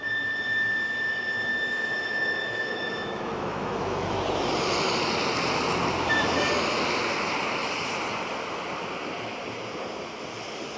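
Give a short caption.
Manx Electric Railway tram running on its track and drawing closer.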